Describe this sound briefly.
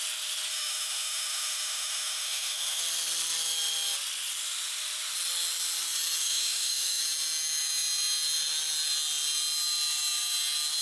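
Angle grinder with a thin 4.5-inch DeWalt cutoff disc cutting a curved line through sheet metal: a continuous cutting hiss over the motor's whine, whose pitch shifts as the disc loads.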